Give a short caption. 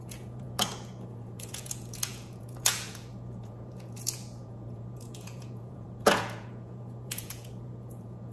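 Dungeness crab leg shell cracking under a metal crab cracker.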